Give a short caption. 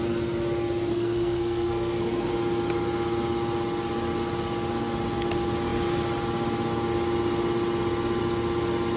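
Electric motor and hydraulic pump of a scrap metal baler's power unit running, a steady, unchanging hum.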